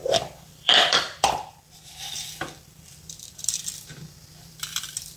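A plastic tub of chocolate sprinkles being handled. Sharp clicks and knocks as its lid comes off, loudest about half a second in, then faint light rattling as sprinkles are shaken out.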